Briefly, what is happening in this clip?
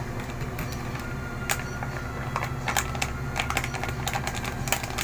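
Plastic instant-coffee sachet crinkling in the hands as it is emptied into a mug.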